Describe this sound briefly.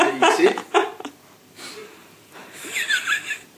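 A person laughing.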